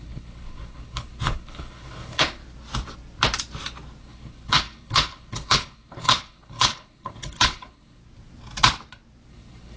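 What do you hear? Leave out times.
Kitchen knife chopping carrots on a plastic cutting board.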